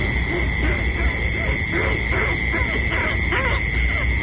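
Imitation rat squeaks made by mouth to lure field rats: a quick run of short rising and falling squeaks starting about one and a half seconds in. They sound over a steady high insect trill.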